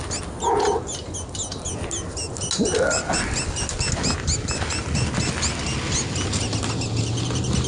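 Dung beetle squeaking as it is held: a faint, steady train of short high-pitched chirps, several a second, the stridulation a beetle makes when disturbed. A single sharp tick sounds about two and a half seconds in.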